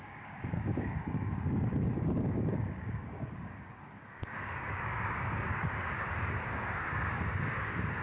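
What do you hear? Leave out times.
Jet airliner passing low.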